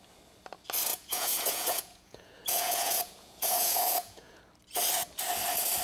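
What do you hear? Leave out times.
Aerosol brake cleaner sprayed in repeated hissing bursts.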